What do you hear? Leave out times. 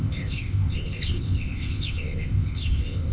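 Many small birds chirping outdoors, a dense run of short, quick, falling chirps that goes on throughout. A steady low rumble lies underneath.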